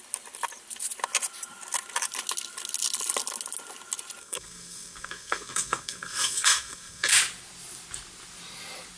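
Protective plastic film being peeled off a new laptop LCD panel: a run of crackles and a hissing tear through the first half. Then scattered plastic clicks and two sharper knocks as the laptop's lid is handled.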